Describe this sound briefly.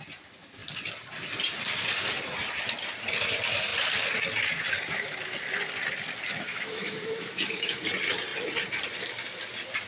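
Lego train running on plastic track: a rattling clatter of wheels and gears with a faint hum, swelling louder several times and fading between as the train passes near and away.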